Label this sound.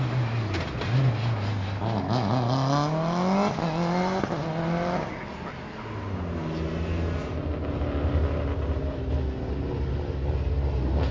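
rally car engine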